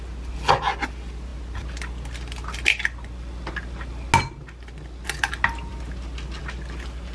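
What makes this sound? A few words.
knife chopping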